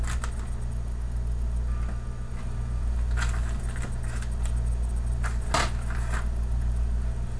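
Frozen zucchini slices clicking against each other and the plastic as they are laid into a zip-top freezer bag, with the bag crinkling: a handful of scattered light clicks, the sharpest about five and a half seconds in. A steady low hum sits underneath.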